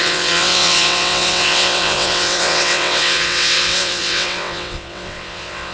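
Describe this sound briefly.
Small two-stroke engine of a vintage moped running at full throttle up a hill-climb course.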